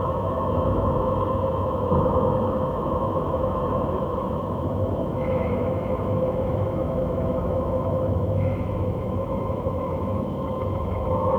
Litvínov, Czech Republic - Kopisty (the inside of the pipes)
Most Basin, North Bohemia
These sounds were recorded in the area of the former village of Kopisty. Kopisty was demolished (in the 70's) to make way for the expanding mines and petrochemical industries. There are many kilometers of pipes in the landscape. There is a black liquid tar flowing inside these pipes. Equipment: Fostex FR2, contact microphones.